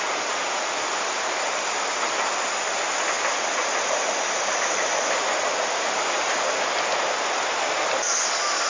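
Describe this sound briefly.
Steady rushing of a mountain river over rapids, with a continuous high-pitched drone of insects over it.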